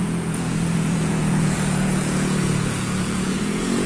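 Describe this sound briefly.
Motorcycle engine running on the road alongside, over a background of passing traffic.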